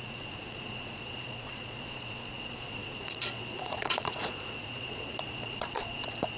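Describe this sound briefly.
Night insects trilling steadily in a high, continuous chorus, over a low steady hum.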